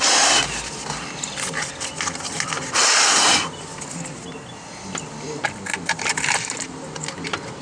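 Two short, loud hissing huffs of breath about three seconds apart, among light plastic clicks and taps as a steering wheel is handled and fitted back onto its column.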